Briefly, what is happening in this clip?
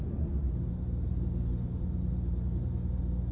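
Mercedes-Benz O500LE city bus heard from inside the cabin while driving: a steady diesel engine drone and road rumble, with rising whines as the bus accelerates.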